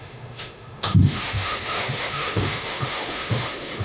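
A whiteboard being wiped clean, a steady rubbing swish starting about a second in with faint knocks as the strokes change direction, fading near the end.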